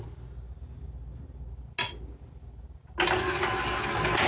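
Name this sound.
DVD tray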